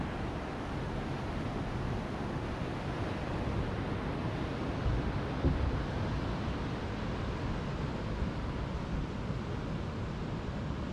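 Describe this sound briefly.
Steady rush of a fast mountain river running white over rocks, with low rumbles of wind on the microphone now and then.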